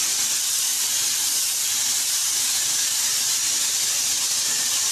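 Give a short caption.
Compressed-air paint spray gun with a siphon cup below it, hissing steadily as it atomises paint.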